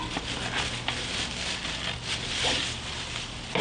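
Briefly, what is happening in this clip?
Gloved hands handling a basil plant's root ball and setting it into potting soil in a planter box.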